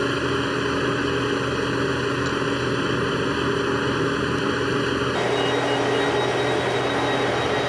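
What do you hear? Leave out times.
Class 158 diesel multiple unit standing at a platform with its underfloor diesel engines idling steadily.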